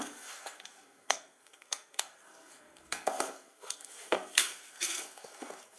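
Cardboard retail box being handled and its end seal cut open with a box cutter: a string of irregular sharp clicks and taps with brief scrapes in between.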